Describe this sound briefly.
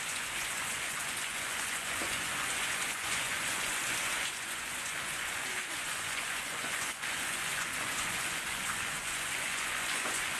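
Heavy rain pouring steadily onto clay roof tiles and a waterlogged yard.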